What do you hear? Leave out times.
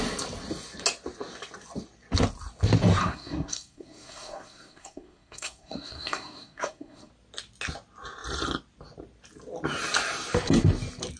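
Close-miked chewing and biting of saucy fried chicken, with wet mouth noises and short clicks of a fork against a stainless steel plate.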